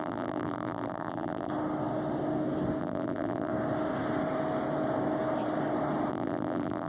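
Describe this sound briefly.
Several diesel locomotives at the head of a BNSF coal train, running with a steady drone.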